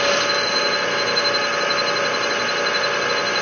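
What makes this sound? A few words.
milling machine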